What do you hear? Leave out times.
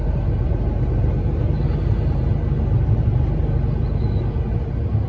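Car-transporter truck's engine and road rumble heard from inside the cab while driving, a steady low drone.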